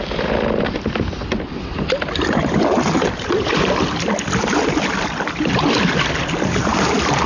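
Kayak paddle strokes: the blades dipping and splashing in calm river water with drips running off, in an uneven run of small splashes.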